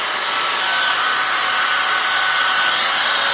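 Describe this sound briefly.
Handheld electric heat gun running steadily, a constant fan-and-air rush with a faint whine, blowing on vinyl wrap to soften it.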